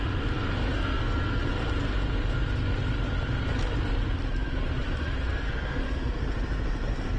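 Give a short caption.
Kawasaki KLX300 dirt bike's single-cylinder four-stroke engine running under way, its pitch rising and falling with the throttle.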